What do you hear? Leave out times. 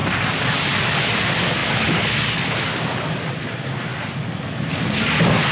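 Ford F-150 pickup driving through muddy puddles on a dirt trail.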